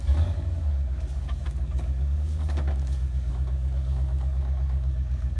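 Land Rover Series engine running steadily at low revs as the truck crawls up over rocks. A thump about half a second in and a few knocks around three seconds in.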